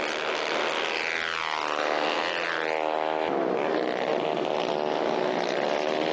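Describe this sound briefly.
Several 150 cc racing kart engines running at high revs, their pitch sweeping up and down as the karts accelerate, lift off and pass.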